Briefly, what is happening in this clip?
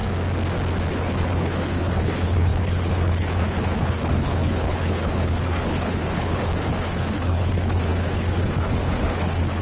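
Legal Eagle ultralight's engine running steadily in flight, a loud, even low drone from the engine and propeller, with rushing wind on the microphone.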